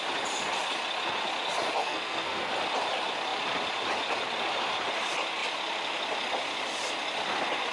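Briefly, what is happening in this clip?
Ex-JNR diesel railcar running, heard through an open window: a steady mix of diesel engine and wheel-on-rail running noise.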